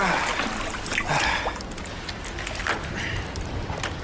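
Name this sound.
water splash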